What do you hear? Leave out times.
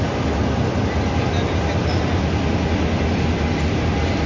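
Diesel locomotive running close by.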